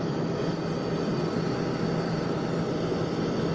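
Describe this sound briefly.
Airbus A320 jet engines and airflow heard from inside the passenger cabin in flight: a loud, steady drone with a few constant hums in it.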